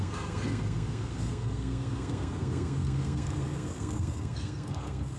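Daikin ceiling-cassette drain pump running submerged in a bucket of water, a steady low hum under street traffic rumble. It is pumping weakly, where it should be strong: a sign that the pump is failing.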